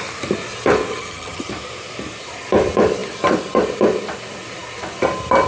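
Wooden spoon stirring and scraping a chilli, ginger and tomato masala in an aluminium pot. It knocks against the metal in irregular strokes with a short ring, several in quick succession about two and a half seconds in and two more near the end, over a faint sizzle of frying.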